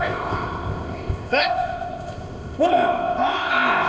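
A voice shouting three short, high-pitched calls, the first about one and a half seconds in and two more in quick succession near the end.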